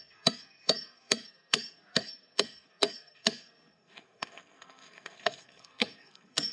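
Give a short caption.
Hammer driving steel stakes beside wooden footer form boards.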